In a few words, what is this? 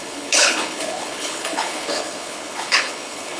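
bongo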